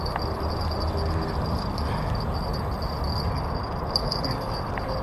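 Outdoor ambience: a steady low rushing noise with a constant high-pitched insect buzz over it.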